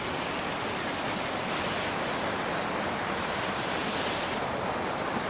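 Waterfall and the stream below it: a steady, even rush of falling water.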